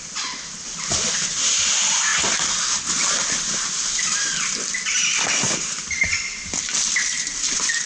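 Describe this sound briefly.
Rustling and scraping of dry leaf litter and a backpack being handled and set down, with footsteps and a few sharp knocks.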